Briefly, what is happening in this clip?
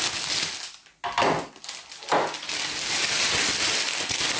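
A clear plastic bag crinkling and rustling as a plastic toy building is pulled out of it.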